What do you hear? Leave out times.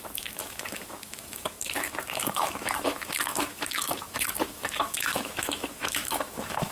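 Close-up crunching and chewing of a crispy fried chicken drumstick, with bites through the fried crust and wet chewing sounds throughout.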